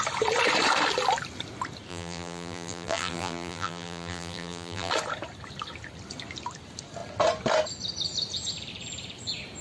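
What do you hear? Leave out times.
Stream water splashing and pouring as a metal tray and vegetables are dipped and rinsed in a shallow stream, in several short bursts.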